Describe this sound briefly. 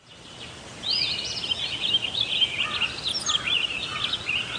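Songbirds chirping over a steady hiss of outdoor background noise.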